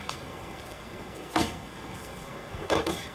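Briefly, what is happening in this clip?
Irregular sharp knocks and snaps from hands-on camp work, about nine at uneven gaps.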